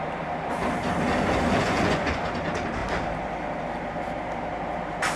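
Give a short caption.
An electric commuter train standing at a station, heard from the driver's cab.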